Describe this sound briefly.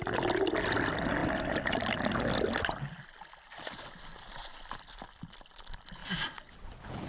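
Water gurgling and sloshing around a camera held underwater and near the surface.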